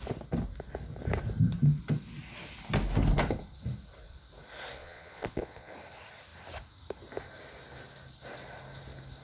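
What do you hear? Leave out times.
Footsteps and handling knocks of someone walking indoors and going out through a door.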